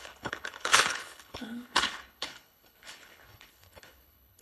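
A cardboard jewelry backing card and necklace being handled: a few loud rustles and scrapes of card stock, the loudest about a second in, then lighter ticks and clicks.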